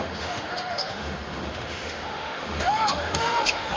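Basketball game sounds on a hardwood court: a ball bouncing and sneakers squeaking, over a steady arena crowd murmur. The squeaks and sharp ticks come thicker in the last second or so as the play moves toward the basket.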